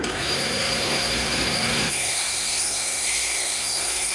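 Table saw switched on, its motor whine rising over the first half second as the blade comes up to speed. About two seconds in the blade starts crosscutting a thick wooden block fed on a miter gauge, and the cut runs on steadily.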